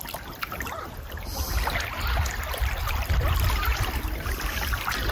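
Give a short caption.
Small waves lapping on a pebbly river shore, with an uneven low rumble underneath.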